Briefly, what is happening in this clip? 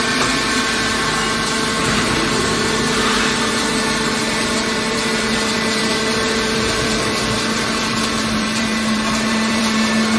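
Hydraulic scrap metal baler's power unit, an electric motor driving the hydraulic pump, running with a steady, even hum.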